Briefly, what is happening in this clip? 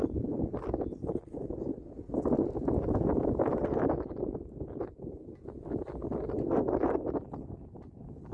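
Wind buffeting the microphone in uneven gusts, a rumbling noise that swells and fades, with scattered short knocks and crackles through it.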